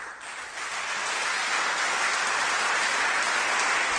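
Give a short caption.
Audience applauding.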